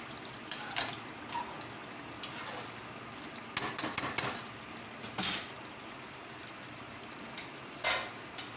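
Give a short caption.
A metal spatula stirring and scraping chicken korma with potatoes in an aluminium pot, with scattered clinks against the pot's side over a steady sizzle of the simmering gravy.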